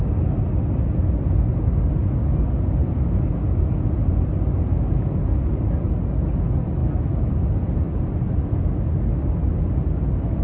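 Steady, deep cabin noise of an Airbus A321 on approach, heard inside the cabin: an even rumble of the engines and the air rushing past the fuselage.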